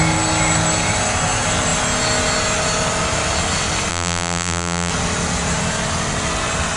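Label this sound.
motor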